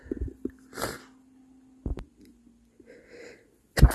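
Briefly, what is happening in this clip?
A man's stifled sneezes, held back into short, sharp bursts.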